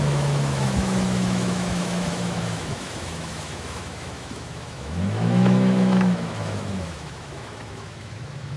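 Tohatsu outboard motor pushing a small aluminium boat upriver, with water hissing along the hull. The engine eases off about three seconds in, then revs up loudly for about a second near the middle before dropping back.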